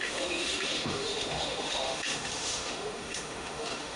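A few faint clicks and taps about a second apart from a metal TV wall-mount bracket plate being handled against a wall, over near silence.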